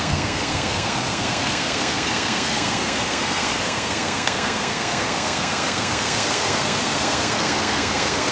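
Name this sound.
rain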